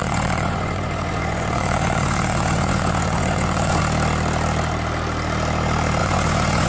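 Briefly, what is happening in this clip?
Eicher 380 tractor's diesel engine running steadily as the tractor drives through a flooded paddy field on cage wheels, growing louder as it approaches.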